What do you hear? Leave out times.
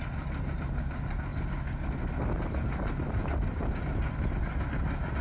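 Bulldozer's heavy diesel engine running under working load.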